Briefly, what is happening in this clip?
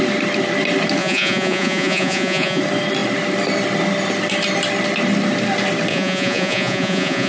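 Small irregular knocks and clinks of hands and utensils working in a steel plate on a stone counter, over a steady background hum.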